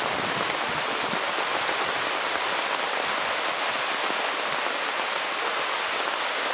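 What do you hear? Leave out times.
Steady rain falling on asphalt, an even patter of drops.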